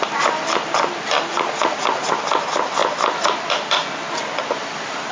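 Kitchen knife chopping small red onions on a wooden cutting board: a quick, even run of blade knocks, about five a second, thinning out near the end.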